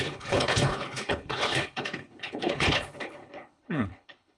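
Brass outlet strips, wires and plastic parts of a battery backup's outlet housing clicking and rattling as they are handled and pulled loose, a quick run of irregular metal-and-plastic clatter.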